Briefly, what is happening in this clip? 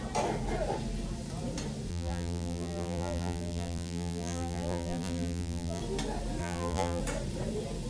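Food sizzling on a steel hibachi griddle, with repeated sharp clicks and scrapes of a metal spatula against the hot plate.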